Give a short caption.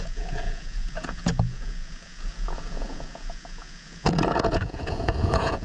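Water sloshing and knocking around an action camera held underwater.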